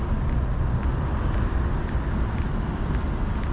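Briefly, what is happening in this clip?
Street traffic: a steady rumble of passing road vehicles.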